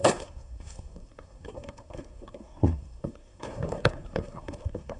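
Knocks, thumps and scrapes on the plastic hull of a Wilderness Systems ATAK 140 fishing kayak as a man handles it at the bow and steps aboard. There is a brief loud scrape just after the start, a heavy thump about halfway, and a quick run of knocks near the end as his feet land in the hull.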